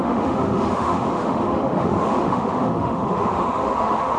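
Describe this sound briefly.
Steady rush of air over the onboard microphone of an RC sailplane in gliding flight: an even, dull noise with little treble that does not let up.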